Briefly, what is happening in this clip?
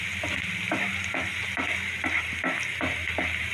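Chopped onions sizzling in hot oil in a non-stick frying pan, being browned.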